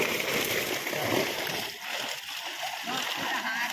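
Water splashing as many fish thrash and leap inside a drag net pulled in across a pond, heaviest in the first two seconds, with men's voices underneath.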